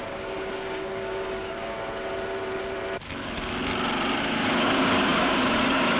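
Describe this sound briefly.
Steady electric whine of an overhead travelling crane's motor as it lifts railway wagon frames.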